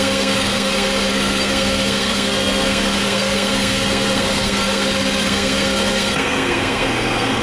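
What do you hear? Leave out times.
Steady factory machinery hum and hiss, with several fixed tones.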